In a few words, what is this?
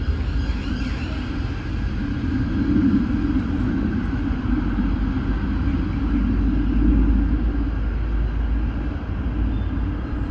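siren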